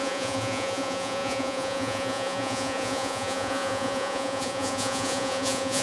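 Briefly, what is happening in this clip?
Steady electrical hum with a constant pitched drone from running kitchen equipment.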